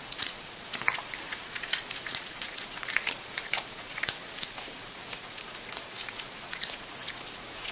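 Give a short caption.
Domestic cat chewing and crunching a mouse.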